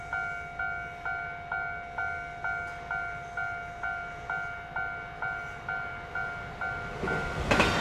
On the railroad crossing, The train runs through, Traffic sound
Zoom H6 +Rode NT4
Changhua County, Taiwan, 15 February 2017